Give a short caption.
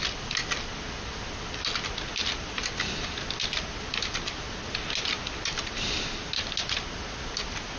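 Computer keyboard keys tapped in quick, irregular runs of faint clicks: cursor keys pressed to step between timeline markers, and a clip pasted at each one.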